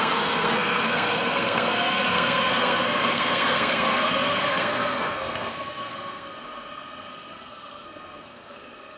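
Berlin S-Bahn Class 481 electric multiple unit departing, its traction motors whining in several steady tones over the noise of wheels on rail. It stays loud for about five seconds, then fades steadily as the train moves away.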